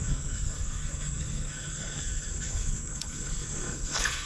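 Steady high-pitched insect trilling, like crickets or katydids, over a low rumble of wind or water. Two sharp clicks come about three and four seconds in.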